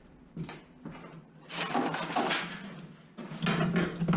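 Steel crowbar scraping and chipping ceramic floor tile off a wood subfloor, with broken tile pieces clinking. A stretch of scraping comes about two seconds in, and several sharp knocks near the end.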